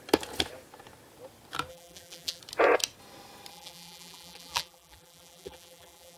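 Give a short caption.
Handling knocks and clicks against the camera and gear.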